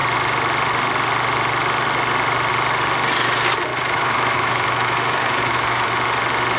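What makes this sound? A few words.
machine noise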